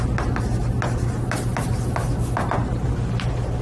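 Chalk tapping and scraping on a blackboard as words are written: a string of irregular sharp clicks, the strongest a close pair about two and a half seconds in, over a low steady room hum.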